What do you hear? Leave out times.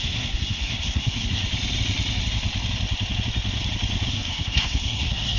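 Motorcycle engine running with a steady low thump, heard through a helmet-mounted camera.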